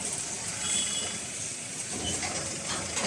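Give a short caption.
An engine idling steadily, with a few sharp knocks and clanks of loads being handled in a truck's metal bed.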